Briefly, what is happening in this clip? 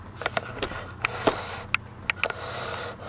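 A battery-powered Trackmaster Thomas toy train and its plastic trucks clattering over plastic track, passing close again and again.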